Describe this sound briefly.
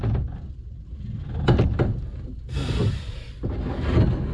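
A canoe being lifted and slid onto a pickup truck's metal rack: a series of knocks and thumps as the hull hits the rack.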